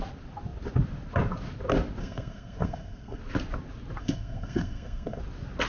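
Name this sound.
footsteps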